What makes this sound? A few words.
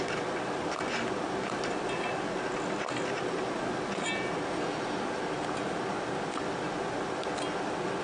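hand handling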